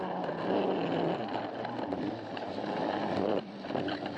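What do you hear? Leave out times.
Battery-powered Plarail Thomas toy train running, heard from on board: a steady whir of the small motor and gears, with frequent clicks and rattles as the wheels roll over the plastic track joints.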